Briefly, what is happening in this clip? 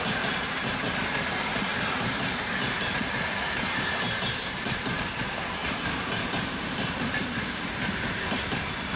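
EP1M electric locomotive approaching and passing.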